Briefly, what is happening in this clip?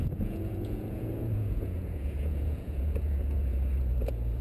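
Honda S2000's four-cylinder engine heard from inside the cabin, first running at low revs while the car rolls along.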